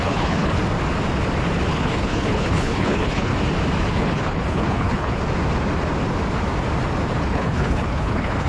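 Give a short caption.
ÖBB Railjet passenger train running at about 140 km/h, mostly inside a tunnel: a steady, loud rolling rumble of wheels on rail with a few faint ticks.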